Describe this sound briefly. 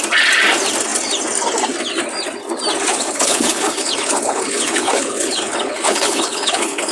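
Quails in a wire-floored cage shuffling and fluttering their wings.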